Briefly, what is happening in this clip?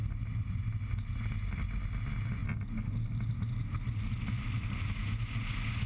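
BMW 325i E36's 2.5-litre straight-six engine running hard under throttle while the car is drifted, heard muffled from a camera mounted outside the car.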